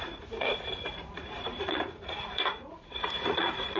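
Upturned metal goblets being shuffled across a tiled floor, clinking against each other and the tiles in several sharp knocks, with a thin ringing note between them.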